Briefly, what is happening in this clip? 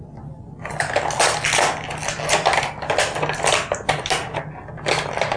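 Plastic packaging bags crinkling as small plastic toy figures and vehicle parts are pulled out of them, in irregular bursts with short pauses between.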